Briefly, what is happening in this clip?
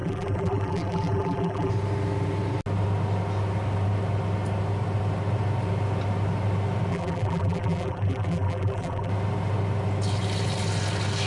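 Steady low appliance hum of a kitchen cooktop setup.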